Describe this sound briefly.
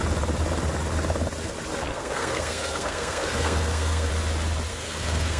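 Black Hawk helicopter hovering low overhead: continuous loud rotor and turbine noise with a deep low throb that swells and eases.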